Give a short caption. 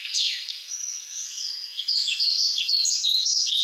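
Birdsong.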